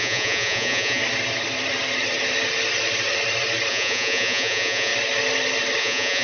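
Countertop blender motor running at a steady high speed, puréeing spinach leaves with a little water in its glass jar.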